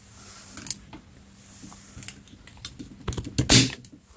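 Scattered light clicks and taps of handling, then a sharp knock about three-quarters of the way through as the phone that is filming is picked up and moved.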